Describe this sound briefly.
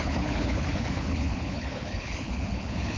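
Freight train of autorack cars rolling past at speed.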